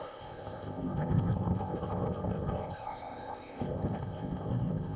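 Underwater bubbling and gurgling from divers breathing through surface-supplied air hoses, over a faint steady hum.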